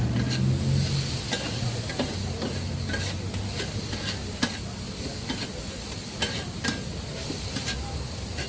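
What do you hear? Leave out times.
Two metal spatulas scraping and clacking on a flat steel griddle as noodles sizzle.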